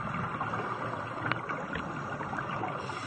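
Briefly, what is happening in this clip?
Underwater ambience on a reef.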